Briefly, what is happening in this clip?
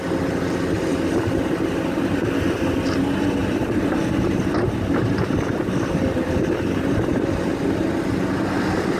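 Caterpillar 336 hydraulic excavator's diesel engine running under load as it digs and loads a dump truck, its pitch rising and falling slightly, with a few sharp knocks.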